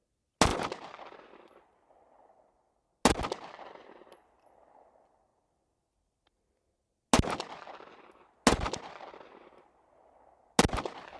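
Five pistol-calibre gunshots fired one at a time in a slow string, unevenly spaced between about one and a half and four seconds apart. Each shot is followed by a long echoing tail.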